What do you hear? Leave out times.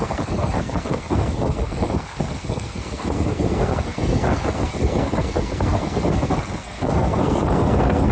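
Wind buffeting the microphone on the open deck of a moving passenger ship, rising and falling in gusts, over the rush of water along the hull.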